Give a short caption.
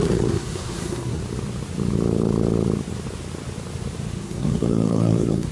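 A domestic cat purring as she drifts off to sleep.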